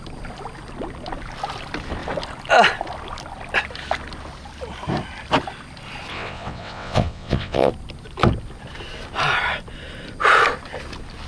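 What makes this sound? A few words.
kayak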